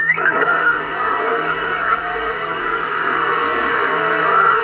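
CB radio receiving on 27.005 MHz (channel 4): steady band-noise hiss through the speaker, with faint wavering skip signals from distant stations under it. A short whistle rises in pitch right at the start.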